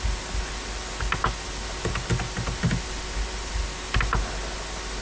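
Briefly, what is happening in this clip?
Typing on a computer keyboard: scattered keystrokes.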